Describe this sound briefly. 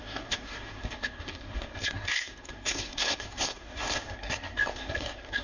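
Close-miked eating: a metal spoon clinking and scraping against a stone mortar, with wet chewing and lip smacks of fried tofu in spicy sauce.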